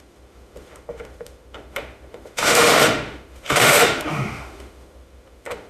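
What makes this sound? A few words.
impact driver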